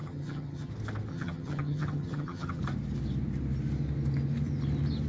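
Oil filter being spun by hand onto its threaded mount on a ride-on mower engine, giving a run of irregular light clicks and rubbing from the gloved hand on the filter can. Under it is a low, steady hum that grows slowly louder.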